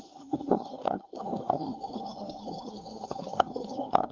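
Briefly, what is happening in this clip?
Underwater sound from a scuba dive: a diver's regulator breathing, with exhaled bubbles rushing out several times, and many sharp clicks and knocks as the camera bumps against the diver's gear. A faint steady tone runs beneath.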